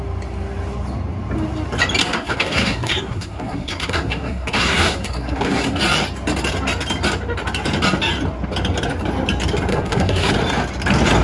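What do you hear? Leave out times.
Liebherr crawler excavator's diesel engine running steadily while the machine travels.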